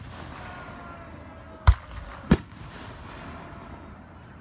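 Fireworks exploding: a sharp bang at the very start, then two more bangs about two and two and a half seconds in.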